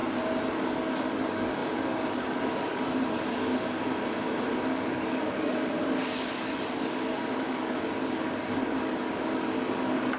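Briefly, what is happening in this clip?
Mazak Integrex 200SY CNC turning and milling centre running, a steady mechanical hum and whine with several fixed tones. Short bursts of hiss come through a few times.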